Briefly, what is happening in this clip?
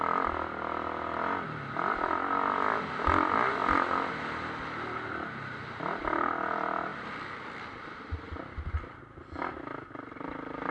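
Motocross bike engine heard from on board while racing, the revs rising and falling again and again as the throttle is opened and closed. A few sharp knocks come from the bike over the rough track.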